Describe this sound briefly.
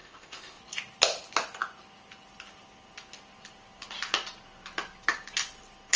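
King crab legs being broken open and eaten by hand: a run of sharp shell cracks and snaps mixed with wet sucking and lip-smacking.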